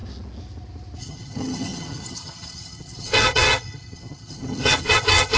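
Car horn honked in short blasts, two a little past halfway and then four in quick succession near the end, warning a dog away from the front tyre. A low steady rumble of the idling engine runs underneath.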